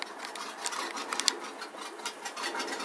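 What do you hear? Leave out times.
MerCruiser 350 Mag MPI V8 inboard engine idling steadily in neutral shortly after a cold start.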